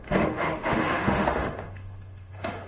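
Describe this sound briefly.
Handling noise as a tanning-bed ballast board on its metal base plate is loosened and shifted on the sheet-metal ballast support.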